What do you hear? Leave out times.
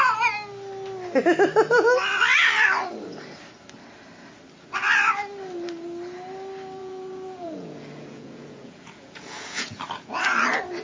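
Domestic cat yowling.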